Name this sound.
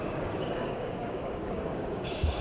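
crowd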